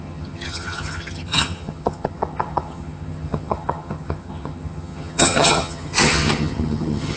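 Crepe batter strained through a stainless steel mesh sieve into a glass bowl: light ticks as a spatula works the batter through the mesh, then a few loud clinks of metal on glass, followed by a short scraping rush.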